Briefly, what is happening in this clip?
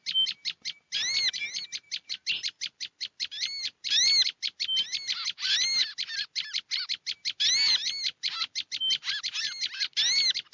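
Mixed bird-lure recording of agitated small songbird calls, billed as prenjak lumut combined with mangrove whistler (kancilan bakau) and spiderhunter (sogok ontong): fast high chipping throughout.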